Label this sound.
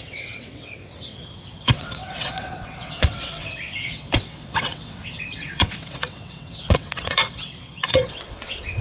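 pickaxe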